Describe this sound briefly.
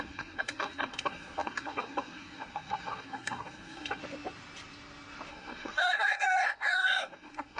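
Chickens clucking softly.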